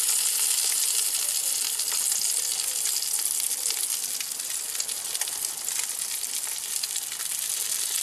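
Fluke (summer flounder) fillets sizzling as they fry in a cast-iron skillet: a steady hiss with fine crackling throughout.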